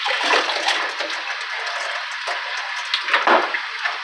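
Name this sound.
running water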